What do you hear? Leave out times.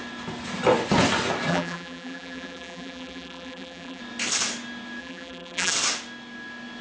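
MIG welder laying short stitch welds to build up cracks in the thin sheet steel of a 1974 MGB's front valance.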